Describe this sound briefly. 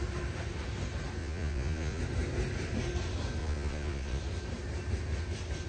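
Loaded coal hopper cars of a freight train rolling past: a steady low rumble of steel wheels on rail, with clickety-clack as the wheels pass over rail joints.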